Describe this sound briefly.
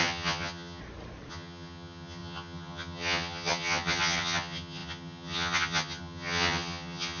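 Plastic food packaging and plastic bags crinkling and rustling in irregular bursts as packs are picked up and handled.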